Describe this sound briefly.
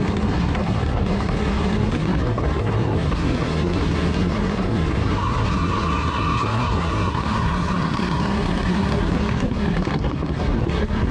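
Bizkart rental kart's engine running at speed.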